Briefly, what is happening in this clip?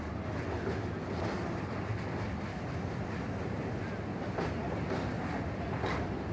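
A century-old BMT Standard and Triplex D-type subway train departing.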